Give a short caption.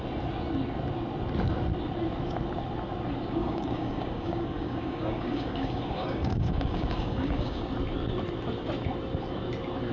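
Steady hum and running-water noise of a live-lobster holding tank's circulation, broken by a few sharp knocks and splashes as the lobsters are handled in the water.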